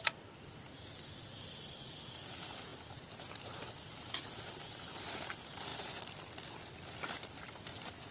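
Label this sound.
food handling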